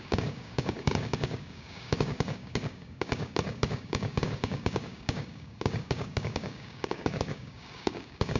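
Aerial fireworks going off in a rapid barrage: many shell bursts, several loud bangs a second, overlapping with crackling.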